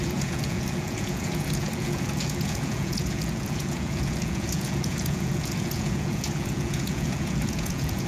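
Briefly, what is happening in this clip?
Steady rain on a window pane and the wet ground outside: a constant hiss dotted with fine ticks of single drops.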